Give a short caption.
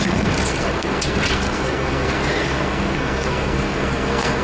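Small items being handled: a few faint clicks and rustles over a steady low background hum.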